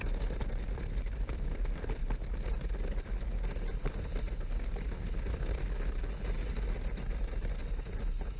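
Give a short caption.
Steady wind rush on the microphone of a motorcycle-mounted camera at road speed, strongest as a low rumble, with the Honda NC750S's parallel-twin engine running under it.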